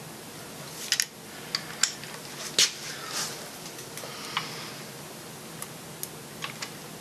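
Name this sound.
ratchet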